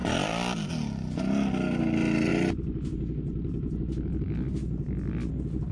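Can-Am Outlander 850 ATV's V-twin engine revving, its pitch rising and falling several times over about three seconds. About halfway through it changes abruptly to steadier low running with scattered clicks and knocks.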